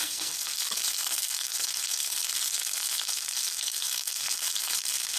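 Butter frying around a filet steak with garlic cloves and thyme in a hot pan: a steady sizzle dotted with many small crackling pops.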